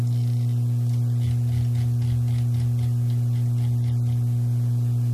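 Steady low electrical hum with a stack of overtones, a constant buzz laid over the whole recording.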